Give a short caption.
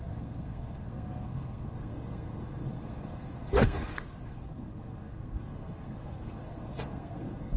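An eight iron striking an RZN HS Tour golf ball off the fairway.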